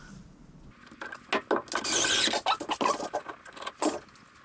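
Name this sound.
cable handling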